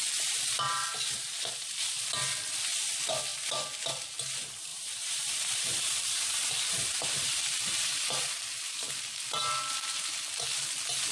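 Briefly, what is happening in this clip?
Cooked rice sizzling in a hot wok as it is stir-fried, with a steady frying hiss under frequent scrapes and knocks of the spatula against the wok, some strikes ringing briefly.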